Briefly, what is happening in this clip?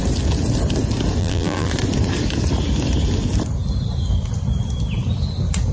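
Wood campfire crackling.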